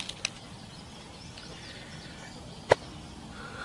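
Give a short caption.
A man groaning briefly in pain after accidentally shooting himself, with a few light clicks.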